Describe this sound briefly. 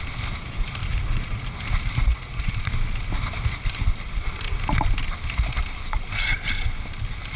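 Norco Revolver 9.2 HT hardtail mountain bike ridden fast over a rough grassy singletrack: a continuous rumble of tyres and rushing air, broken by frequent sharp knocks and rattles as the bike jolts over bumps.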